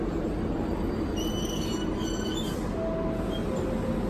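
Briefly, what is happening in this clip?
R142A subway train standing at the platform with a steady rumble and hum and a few short squeaky tones.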